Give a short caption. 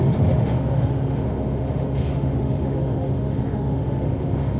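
Steady engine and road rumble heard from inside a vehicle cruising along a highway, with a low steady hum underneath.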